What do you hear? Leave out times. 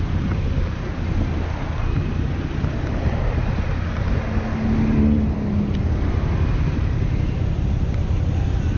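Motorcycle riding through traffic: the engine runs with its pitch rising and falling, under wind noise on the microphone and the noise of surrounding road traffic.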